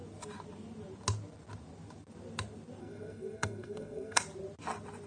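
Sharp, irregular clicks and taps from a small cosmetic jar being twisted and handled in the hands, about eight over a few seconds.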